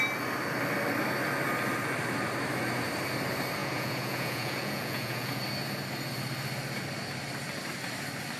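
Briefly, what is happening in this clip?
Diesel-hauled freight train rolling past at a grade crossing.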